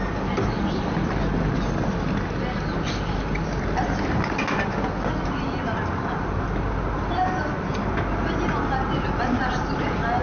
Vernon, France - Vernon station
Taking the train to Paris in the Vernon station. A first train to Mantes-La-Jolie arrives, and after the train to Paris Saint-Lazare arrives.